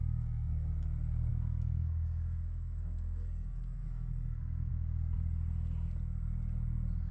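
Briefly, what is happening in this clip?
Low, steady drone of an engine or motor running.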